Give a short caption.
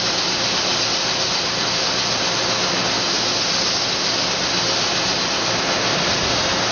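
John Deere combine running steadily while it unloads harvested soybeans through its unloading auger into a grain truck.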